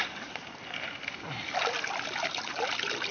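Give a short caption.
Steel shovel digging into creek-bed gravel under shallow water: stones clicking and grating against the blade, with water sloshing around it. Past the three-quarter mark, a shovel load of wet gravel is tipped onto a sieve, giving a louder splashing rattle.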